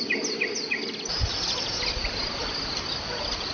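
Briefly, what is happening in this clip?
A cricket trilling steadily with a fast, even pulse, with short falling bird calls now and then.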